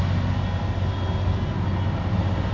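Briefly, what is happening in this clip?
Massey Ferguson 7726 tractor's six-cylinder diesel engine running steadily under load while pulling a seed drill.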